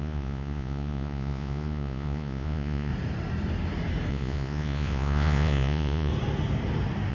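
Steady low road-traffic rumble, swelling as a car passes about four and a half to six and a half seconds in.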